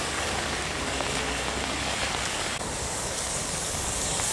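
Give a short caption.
BMW E46 M3's straight-six pulling away over a wet road.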